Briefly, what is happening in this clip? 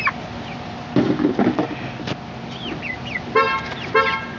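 A flock of young chickens cheeping and clucking: many short, high peeps scattered throughout, with a few louder low clucks.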